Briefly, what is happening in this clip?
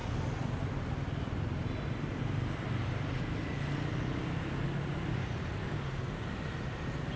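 Busy city street ambience: a steady rumble of car and motorbike traffic, with crowd voices mixed in.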